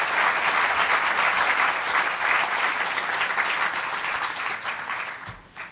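Audience applauding, fading out about five seconds in.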